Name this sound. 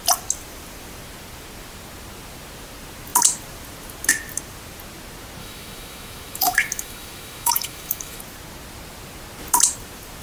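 water drip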